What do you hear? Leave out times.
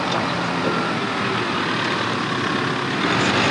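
Mercedes-Benz X-Class pickup's 2.3-litre four-cylinder turbo diesel running steadily while the truck drives off-road over a rocky dirt track, mixed with tyre and gravel noise.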